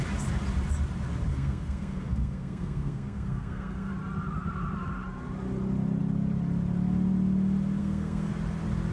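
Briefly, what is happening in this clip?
2014 Chevrolet Camaro SS 1LE's V8 heard from inside the cabin, running hard on track.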